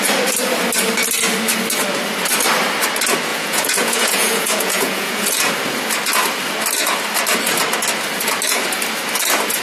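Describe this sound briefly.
Steel wrench on a nut clicking and clinking against the metal as the nut is tightened in short turns.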